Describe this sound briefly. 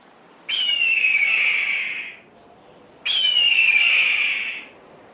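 A hawk screaming: two long, harsh calls that each start sharply and slide down in pitch.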